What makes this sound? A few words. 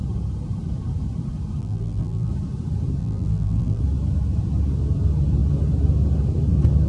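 rumble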